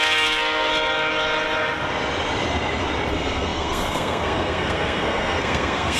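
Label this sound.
passenger train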